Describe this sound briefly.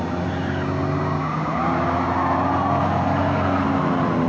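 Skid plate race cars running, their engines droning under a screeching scrape of the metal skid plates dragging on the asphalt.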